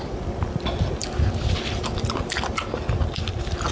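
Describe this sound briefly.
Close-miked chewing and biting of spicy grilled meat skewers: irregular crunches and mouth clicks throughout.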